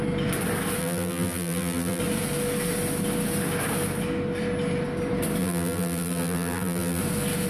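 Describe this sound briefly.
Robotic wire-fed arc welder welding steel.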